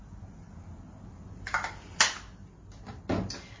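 Two short spritzes from a pump-spray fragrance mist bottle about two seconds in, then a knock near the end as bottles are handled in a plastic basket.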